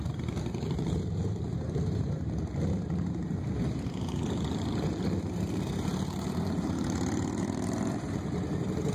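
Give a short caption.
Touring motorcycle engines running as a group of riders pulls away in a line, with a steady low rumble.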